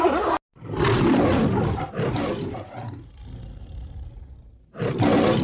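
Lion roaring: a long, deep roar begins about half a second in and fades over a few seconds, and a second, shorter roar comes near the end.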